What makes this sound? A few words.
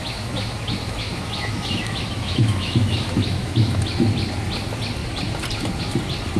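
bird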